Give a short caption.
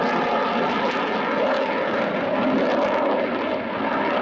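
F-35B Lightning II's jet engine, a Pratt & Whitney F135 turbofan, heard in flight.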